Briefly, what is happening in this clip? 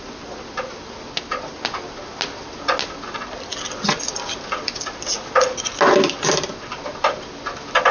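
Small metal clicks and scrapes from handling a Swiss Army knife and a steel split key ring.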